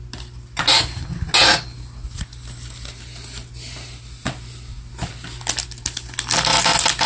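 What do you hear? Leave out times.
Shiny wrapper of a Donruss baseball card pack being torn open and crinkled by hand.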